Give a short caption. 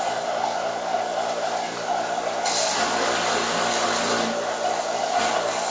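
Hermetic refrigerator compressor running with a steady hum and whir as it sucks fresh oil up a clear tube into its suction line.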